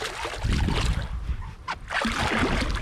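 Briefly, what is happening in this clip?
Water splashing in repeated bursts as a hooked striped bass thrashes at the surface close to a kayak during the fight.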